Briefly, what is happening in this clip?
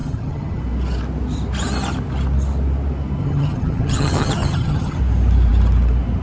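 Small RC crawler's 90-turn 130 brushed motor and geartrain whirring under load, with clicks, creaks and knocks as the tyres scrabble against rock without enough grip to climb.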